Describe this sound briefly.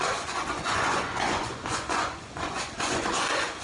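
Paint being worked over a canvas in quick, irregular brushing and scraping strokes.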